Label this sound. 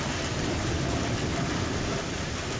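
rain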